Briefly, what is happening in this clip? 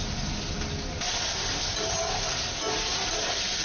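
Cut potatoes sizzling as they fry in hot oil in a steel karahi.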